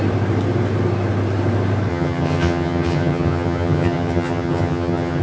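Steady low hum with an even room noise over it, like a running fan, and a few faint light ticks.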